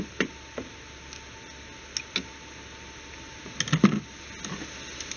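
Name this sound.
hand tools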